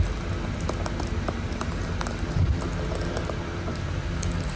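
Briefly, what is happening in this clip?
Light clicks and taps of fingers pressing and handling the small keypad of a Vertu Signature S phone.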